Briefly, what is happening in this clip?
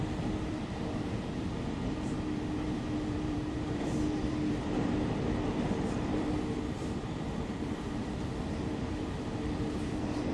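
Running noise inside a JR 313 series electric train at speed: a steady rumble of wheels on rail with a constant low hum.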